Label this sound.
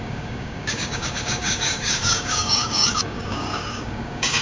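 griddle scraping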